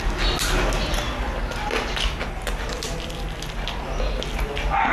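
Close-up eating sounds: chewing and wet lip-smacking with scattered sharp mouth clicks, and a louder burst of mouth noise about five seconds in.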